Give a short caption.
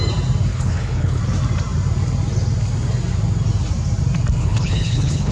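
Outdoor ambience: a steady low rumble with a few short, faint high chirps and light clicks.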